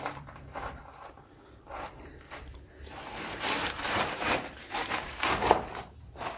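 Footsteps crunching and scraping on loose rock and gravel in an irregular series, mixed with rubbing handling noise.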